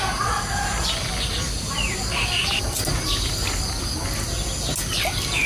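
Small birds chirping over a steady outdoor hiss, while water splashes and drips in an aluminium basin as a vegetable is rubbed clean by hand. Two sharp clicks stand out, about two and a half and four and a half seconds in.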